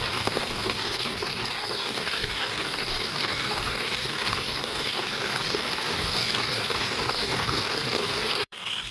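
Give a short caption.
Bread-crumbed chicken drumsticks deep-frying in hot oil in a steel pan.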